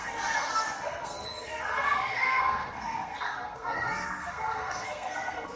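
Many children's voices chattering and calling out, overlapping into a continuous hubbub.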